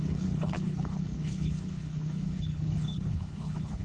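A motor running steadily with a low hum, with a brief sharp squeak just under a second in and a few faint short high chirps.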